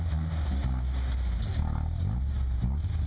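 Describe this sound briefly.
Engines of lifted off-road trucks running in low-speed mud crawling, a deep steady rumble whose revs rise and fall.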